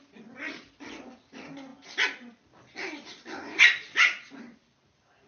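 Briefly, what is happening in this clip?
Lhasa Apso dogs play-fighting, giving a string of short barks mixed with growls.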